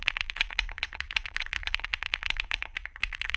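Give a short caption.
Fast typing on a Leobog Hi8 mechanical keyboard with HMX x Sillyworks Hyacinth V2 linear switches, a polycarbonate plate, full foam and XDA-profile PBT keycaps: a dense, poppy clatter of keystrokes.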